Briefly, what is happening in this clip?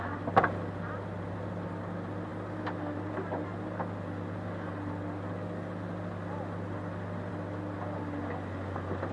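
Backhoe loader's diesel engine running steadily, with clatters and knocks of rock as the bucket digs and dumps stone into a tractor trolley.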